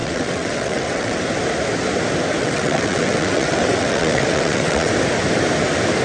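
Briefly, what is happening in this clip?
Rushing river water.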